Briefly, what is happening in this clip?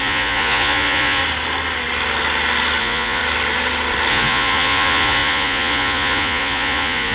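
John Deere tractor's diesel engine running steadily under load as it pulls a disc harrow through tilled soil.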